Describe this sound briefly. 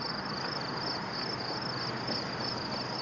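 Insects trilling steadily, a fast pulsing high trill with a higher, steady buzz above it, over a faint low rumble from an ore train moving away.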